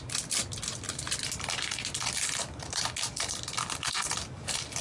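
Crinkling and rustling as a foil Pokémon trading-card booster pack and its cards are handled, in irregular crackles throughout.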